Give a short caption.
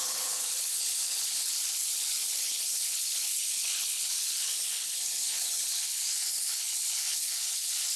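Compressed-air paint spray gun hissing steadily as it sprays paint onto a bus chassis.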